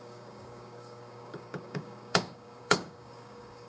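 Three light taps, then two sharp knocks about half a second apart, as a steel forend part is tapped down into its inlet in a walnut gunstock forend. A faint steady hum runs underneath.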